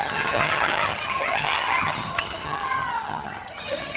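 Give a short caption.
A basketball being dribbled on a hardwood gym court during play, in a large, echoing gym, with voices calling out over it.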